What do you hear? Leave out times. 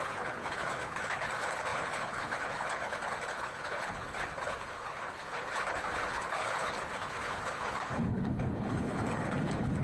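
Heavy rain in a thunderstorm, a dense steady hiss.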